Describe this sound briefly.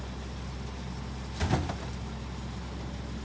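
Mack LE rear-loader garbage truck's diesel engine idling steadily.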